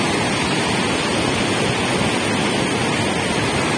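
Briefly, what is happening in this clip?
Water pouring down a stepped rock waterfall: a steady, dense rushing hiss that does not change.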